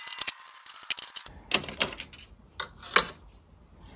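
Light metallic clicks and taps from a screwdriver and screws working a small flat metal hold-down plate loose on an aluminium frame: a quick run of clicks in the first second and a half, then a few separate clicks.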